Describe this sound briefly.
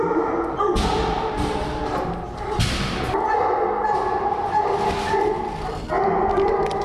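Many kennelled hunting dogs barking, yelping and whining together in a concrete-block kennel hallway, a continuous din.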